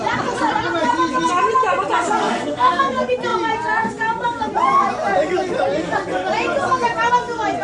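A crowd of many voices talking and calling out over one another, loud and without a break.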